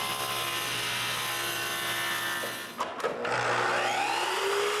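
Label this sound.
power saw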